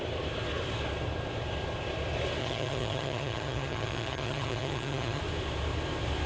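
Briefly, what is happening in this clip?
Approaching BNSF freight train led by two GE C44-9W (Dash 9) diesel locomotives: a steady engine rumble that grows louder, and the locomotive horn sounding long, long, short, long, the grade-crossing signal.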